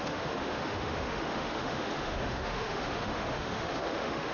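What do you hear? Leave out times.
Steady rush of water churning below a river weir.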